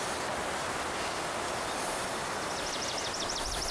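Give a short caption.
Two sharp metallic clicks as an Allen key works the bottom refrigerant service valve of a mini-split outdoor unit.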